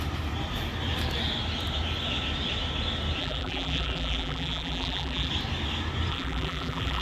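Outdoor background noise: a steady low rumble under a continuous high chirring that grows stronger about a second in.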